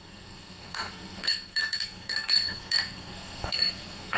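Glass bowl clinking against the rim of a nonstick frying pan as grated coconut is knocked out of it: about eight short, sharp, irregularly spaced clinks with a slight ring, and a heavier knock near the end.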